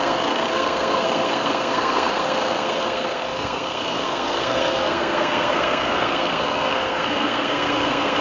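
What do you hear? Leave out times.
Appion G5 Twin refrigerant recovery machine running under load, its twin-cylinder compressor and motor giving a steady hum with a constant pitched whine as it pulls refrigerant into the recovery tank.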